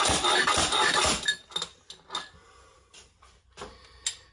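Homemade slide hammer striking to pull a hardened, stuck seal out of a motorcycle fork's outer tube: sharp metal knocks about two a second, stopping about one and a half seconds in, then a few light clanks as the tool is handled.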